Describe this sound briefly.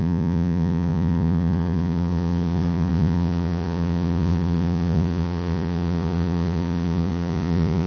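Bass boat's outboard motor running at low speed with a steady low hum.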